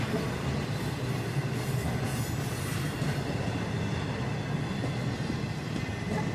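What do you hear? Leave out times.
Freight train's empty intermodal flatcars rolling past at trackside: a steady rumble of steel wheels on rail with the clatter of the cars.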